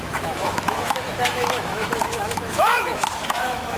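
Rally in one-wall handball: repeated sharp slaps of the small rubber ball off bare hands and the concrete wall, at irregular intervals, mixed with short gliding squeaks and shouts from the players on the court.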